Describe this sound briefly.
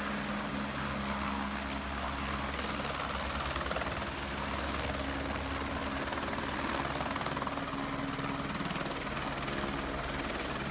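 Helicopter flying in and landing.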